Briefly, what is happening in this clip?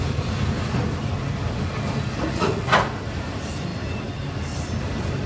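Freight train of autorack cars rolling past at close range: a steady low rumble of wheels on rail, broken by a few sharp knocks.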